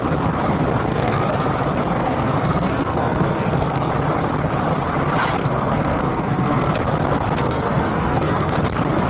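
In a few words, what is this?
car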